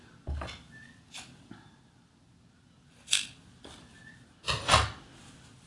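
Scissors cutting crochet yarn: a sharp snip a little past halfway, then a louder knock as the scissors are laid down on the table, with soft handling sounds between.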